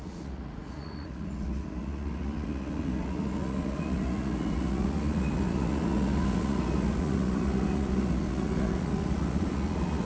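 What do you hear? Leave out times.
Inside a 2008 ADL Enviro 300 bus with a ZF Ecomat automatic gearbox, pulling away and accelerating.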